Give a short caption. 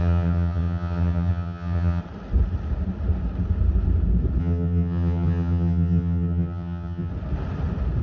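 Heavy rain and strong gusty wind beating on a car, heard from inside the cabin as a steady rushing roar.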